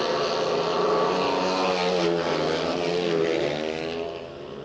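Several 500 cc single-cylinder speedway bikes racing together, their overlapping engine notes dipping and climbing in pitch as the riders work the throttle through the bends. The sound eases off a little near the end.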